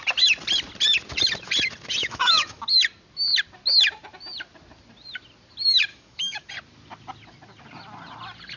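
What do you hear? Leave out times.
Flock of young native chickens clucking and peeping as they feed.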